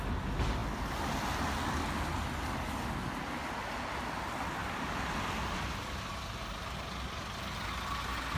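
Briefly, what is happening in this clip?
Road traffic with heavy vehicles passing.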